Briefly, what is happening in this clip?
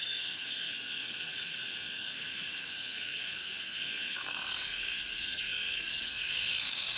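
Tropical rainforest chorus of insects and frogs at night.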